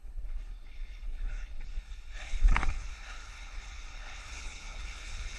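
Board sliding fast down a sand dune, the sand hissing under it, with wind rumbling on the head-mounted camera's microphone. A brief sharp burst about two and a half seconds in is the loudest sound.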